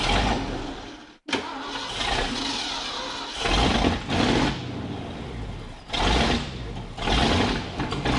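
1988 Ford Bronco engine cranking and starting after sitting unstarted for months, then running with several surges in loudness.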